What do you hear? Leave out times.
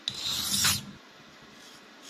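Steel knife blade sharpened on a whetstone.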